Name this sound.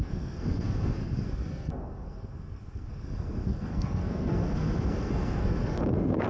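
wind noise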